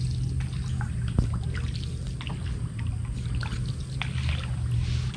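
A wooden paddle dipping and pulling through creek water as a small boat is paddled along, with splashes and water trickling off the blade, over a steady low rumble.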